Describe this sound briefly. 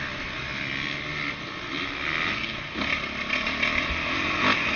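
Radio-controlled camera helicopter in flight, its motor and rotor noise picked up on board together with wind rush; the noise swells and eases as it banks and manoeuvres.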